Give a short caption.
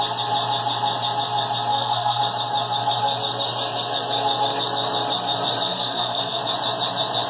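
Metal lathe running while turning 316L stainless steel pipe: a steady, shrill high-pitched whine over a low hum.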